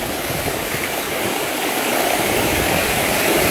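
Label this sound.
ocean waves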